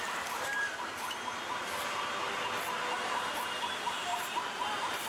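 Busy street noise: a steady din of traffic, with a rapid series of short, high chirps repeating through the second half.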